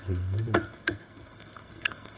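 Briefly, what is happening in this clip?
Eating noises: a spoon clicking against a bowl several times and chewing of soft banana-coconut-tapioca pudding.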